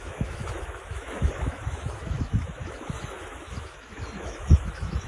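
Wind buffeting the microphone in uneven low gusts over a steady wash of choppy lake water, with one stronger buffet about four and a half seconds in.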